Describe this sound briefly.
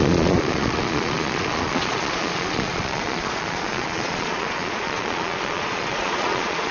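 Steady rain falling, heard as an even hiss.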